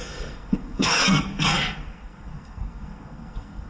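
A person coughing twice: once about a second in and again about half a second later.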